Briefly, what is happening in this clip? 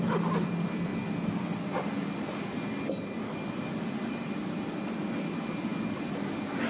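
Steady machine hum throughout, with a few light clicks and taps of small metal scooter parts being handled and fitted.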